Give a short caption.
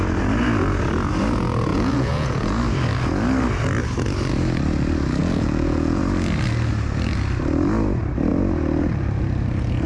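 KTM SX-F 250 dirt bike's single-cylinder four-stroke engine revving up and down continuously as it is ridden around the track.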